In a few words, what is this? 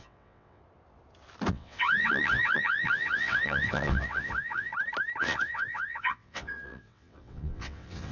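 car alarm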